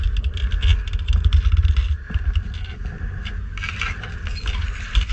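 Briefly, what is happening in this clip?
Wind buffeting the microphone with a steady low rumble, overlaid by scattered short scrapes and clicks from ice skates on the ice and handling of the wing and its leash.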